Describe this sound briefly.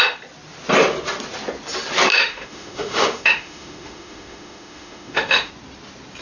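Metal parts being handled, clinking and knocking against each other at irregular moments.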